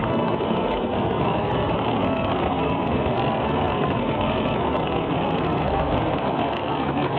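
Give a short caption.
Mineral water bottling line running: a loud, steady din of machinery, with dense fine clicking and clatter of plastic bottles moving along conveyors and through a rotary filler.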